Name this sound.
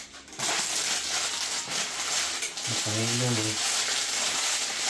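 plastic packet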